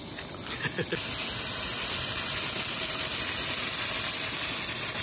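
Beef sizzling on a grill, a steady hiss that grows slowly louder.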